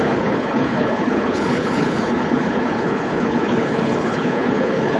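Steady whirring hiss and hum of a running fiber laser marking machine, like its cooling fan, even in level throughout.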